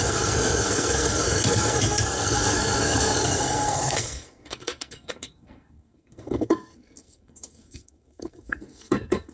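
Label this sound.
stand mixer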